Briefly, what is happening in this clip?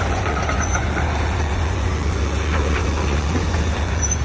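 Bulldozer's diesel engine working steadily, a constant deep drone that dips briefly a few times, with rough mechanical noise over it.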